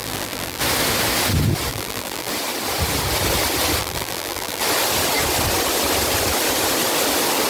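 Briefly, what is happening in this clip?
A small stream rushing down a rocky cascade: a steady, unbroken rush of water.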